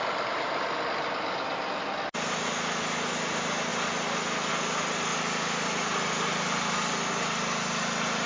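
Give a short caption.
New Holland 1915 forage harvester's engine running steadily at close range.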